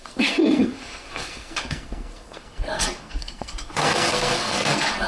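Kitchen handling sounds: a short loud knock about half a second in, a few light clicks and clatters, then about a second and a half of loud rushing noise near the end.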